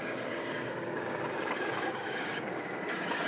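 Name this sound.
model train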